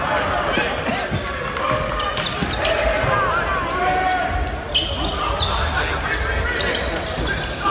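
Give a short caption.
Indoor volleyball play in a large arena: repeated thuds of the ball being served, passed and hit, mixed with players and spectators shouting and talking.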